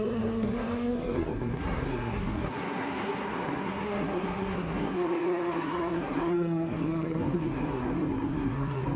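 BMW M2's N55 turbocharged straight-six heard from inside the cabin, pulling with rising revs, then a gear change about a second in, after which the engine note eases off and slowly falls as the car slows, over steady road noise.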